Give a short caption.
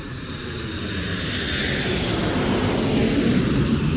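An airplane flying past.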